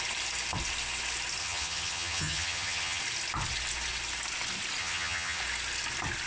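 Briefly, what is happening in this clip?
Raw chicken pieces sizzling steadily in hot oil in a non-stick wok on full flame, as the chicken is first put in to fry. A few short, sharp knocks stand out over the sizzle.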